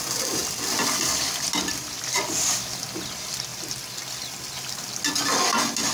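Metal ladle stirring chicken achar gosht in an aluminium pot, scraping and knocking against the pot a few times, most sharply near the end. Under it the curry sizzles faintly as its last liquid cooks down.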